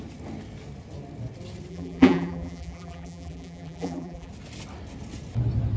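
A metal ladle knocking against ceramic serving bowls and the pot while curry is ladled out, with one sharp clack about two seconds in and a softer knock a couple of seconds later. Near the end a steady low engine rumble comes in.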